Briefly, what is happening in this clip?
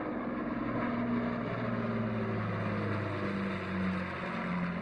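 Avro Lancaster bomber's four Rolls-Royce Merlin V12 piston engines droning in a low fly-past.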